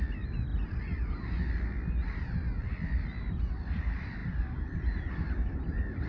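A crowd of gulls calling at a roost: many short calls overlapping in a continuous chorus, over a steady low rumble.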